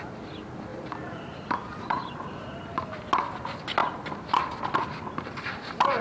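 One-wall handball rally: the ball is struck by bare hands and smacks off the concrete wall and court. Sharp cracks come about every half second, starting a little under one and a half seconds in.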